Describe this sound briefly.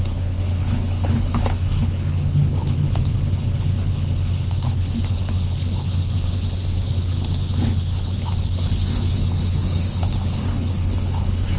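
Scattered, irregular clicks of a computer mouse and keyboard over a steady low hum.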